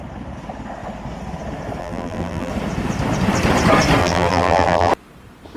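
LMS Stanier Black Five 4-6-0 steam locomotive 45212 and its coaches passing at speed, growing steadily louder as it approaches, with a quick regular beat near the peak. The sound cuts off suddenly about four and a half seconds in.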